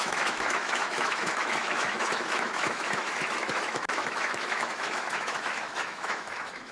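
Audience applauding, with the speaker at the podium clapping along. The applause fades away near the end.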